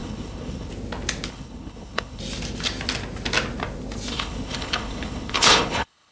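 Paper crackling and rustling as a folded slip is opened out, in scattered small clicks that grow busier, with the loudest, sharpest crackle just before the end. Then the sound cuts out to dead silence.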